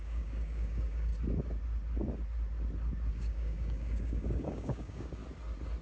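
Wind buffeting the microphone: a loud, uneven low rumble that rises and falls in gusts.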